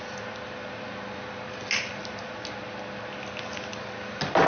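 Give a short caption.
A burbot being skinned and handled by hand on a plastic cutting board: faint wet handling noises and small clicks over a steady hum.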